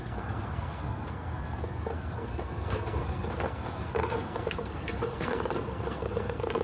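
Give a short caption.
Riding a bicycle along a paved path: a steady low rumble of tyres and wind on the microphone, broken a few times by short sharp rattles or knocks.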